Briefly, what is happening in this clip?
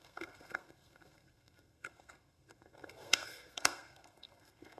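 Scattered rustling and crinkling with light clicks and knocks close to the microphone.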